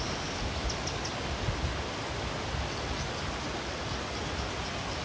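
Flowing stream water: a steady, even rush with no rhythm or breaks.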